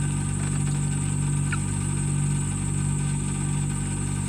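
A steady low motor hum that does not change in pitch or level, with a faint high hiss above it.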